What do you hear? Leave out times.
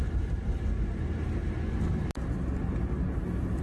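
Steady low rumble of a car's engine and tyres heard from inside the cabin while driving on a motorway.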